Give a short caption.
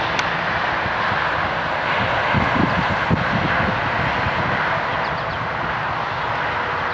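Outdoor ambience on an open field.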